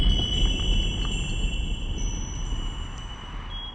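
The tail of a logo sting's soundtrack fading out: high sustained chime-like ringing tones over a low rumble, dying away steadily toward the end.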